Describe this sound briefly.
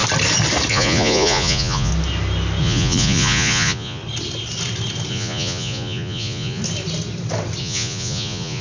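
Tap water running into a metal rice-cooker pot in a stainless-steel sink while rice is rinsed by hand.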